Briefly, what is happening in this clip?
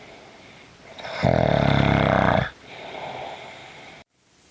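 Heavy snoring in a steady rhythm.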